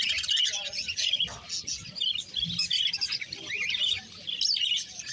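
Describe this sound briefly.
A cage full of budgerigars chirping and chattering, many short overlapping calls at once without a break.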